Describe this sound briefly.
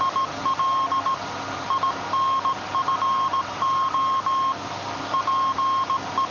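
Morse code for the SAQ transmission, heard as a tone of about 1 kHz keyed on and off in dots and dashes with short pauses between groups. Under it runs the steady machine hum of the running 1924 Alexanderson alternator.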